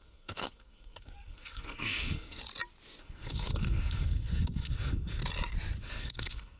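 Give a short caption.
A hoe blade chopping and scraping into stony earth: many sharp irregular strikes with the occasional brief ring where the metal hits a stone.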